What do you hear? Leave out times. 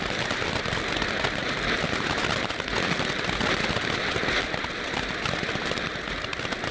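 WECO chrysanthemum ground fountain.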